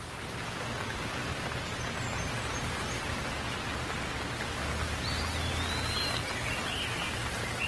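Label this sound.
rain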